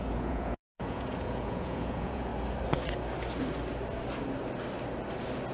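Steady low background hum of indoor room tone, broken by a brief cut to silence just before half a second in, with a single sharp click about two and a half seconds in.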